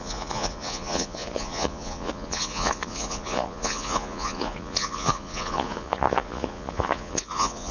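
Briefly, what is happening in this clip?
Thick freezer frost being scraped up with a spoon and crunched in the mouth: a dense run of crisp crunches and scrapes with no pauses.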